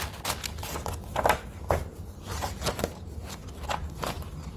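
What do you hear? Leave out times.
Paper pages of a handmade junk journal being turned and handled: a run of rustles and crinkles.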